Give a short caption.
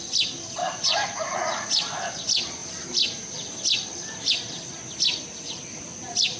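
Village outdoor ambience.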